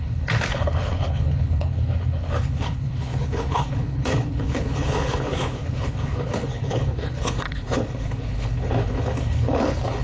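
Scattered small clicks, taps and light scratchy rubbing from handling an eyeshadow palette and swiping colour onto skin with a fingertip, over a low steady hum.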